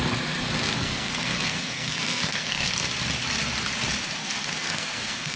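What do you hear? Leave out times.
N-gauge model trains, among them a KATO E257-2000 'Odoriko' set, running on the layout track: a steady rattling hiss of metal wheels on the rails. It swells and eases as trains pass close by.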